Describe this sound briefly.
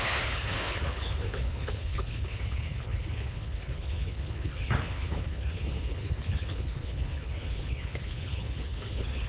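Outdoor ambience: a steady low rumble and a steady high-pitched whine, with faint short chirps scattered throughout.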